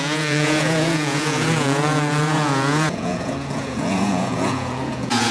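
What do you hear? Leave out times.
Enduro dirt bike engines revving up and down over and over, the pitch rising and falling with short bursts of throttle. At times two engines overlap.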